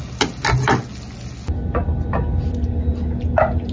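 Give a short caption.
Sliced shiitake mushrooms and onions simmering in a pan with a steady bubbling hiss as water is poured in. Later a wooden spatula scrapes the mushrooms out of the pan, with a few sharp knocks of wood against the pan and bowl.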